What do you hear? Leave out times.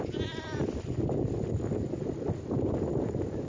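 Wind buffeting the microphone in a steady rumble.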